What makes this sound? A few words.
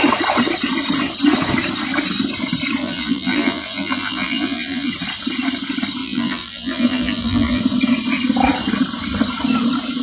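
pouring water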